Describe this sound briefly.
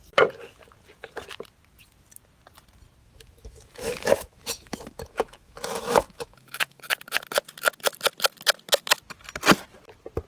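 Knife slicing lemongrass stalks on a wooden cutting board.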